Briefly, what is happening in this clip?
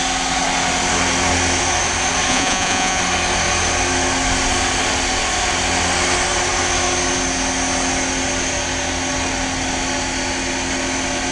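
Align T-Rex 450 V2 electric radio-controlled helicopter in flight: a steady high whine from its motor and spinning rotor blades.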